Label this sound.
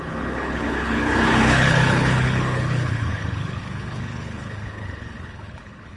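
vehicle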